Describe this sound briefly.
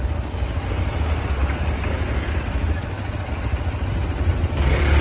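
Hero Xpulse 200 single-cylinder dual-sport motorcycles riding through a shallow stream crossing, engines running and revving over a steady low rumble.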